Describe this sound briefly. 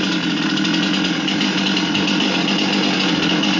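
Petrol chainsaw idling steadily.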